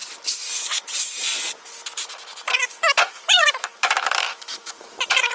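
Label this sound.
spray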